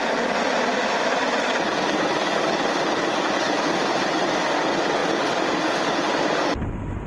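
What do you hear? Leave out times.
Mil Mi-26 heavy-lift helicopter running, its rotor and turbine noise loud and steady.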